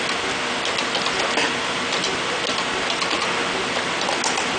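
Keystrokes on a computer keyboard: irregular clicks of single keys being typed, with a louder keypress about one and a half seconds in and another near the end.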